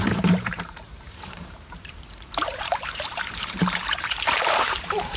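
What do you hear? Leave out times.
Shallow river water splashing and sloshing irregularly as a person wades and handles a collapsible umbrella fish trap net.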